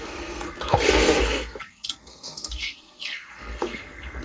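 Eating sounds: chewing and mouth clicks, with fingers mixing rice and curry on a steel plate, as scattered short clicks and soft rustles.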